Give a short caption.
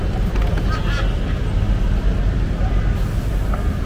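Busy street ambience: a steady low rumble of passing traffic under faint voices.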